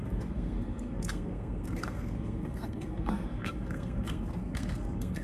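Close-up eating sounds: biting into and chewing crispy fried chicken, a string of irregular sharp crunches and chewing noises.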